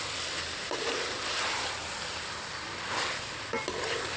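Metal ladle stirring boiled quail eggs through curry in an aluminium pot: a sharp clank about a second in and two quick clanks near the end as the ladle knocks the pot, over a steady soft hiss.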